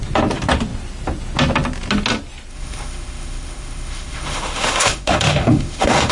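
Light clicks and rattles from hands handling the TV's internal parts and loose wire connectors. They come in short irregular bursts, with a pause in the middle.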